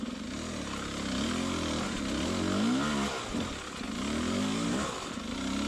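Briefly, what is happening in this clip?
Beta RR 250 two-stroke enduro motorcycle engine revving up and down again and again as it is ridden along a rough single-track trail.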